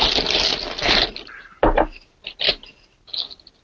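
Soft rustling, then a single sharp click about two seconds in, followed by scattered short crackles.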